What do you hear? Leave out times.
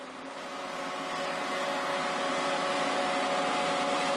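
Compressed-air blow gun blasting metal chips out of a milling-machine vise.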